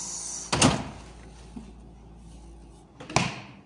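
Refrigerator door swung shut with a thud about half a second in, followed by a second thump of similar loudness near the end.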